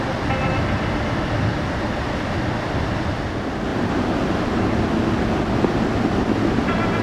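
Floodwater rushing steadily through the open spillway gates of Post Falls Dam on the Spokane River, running at flood flow of about 43,000 cfs.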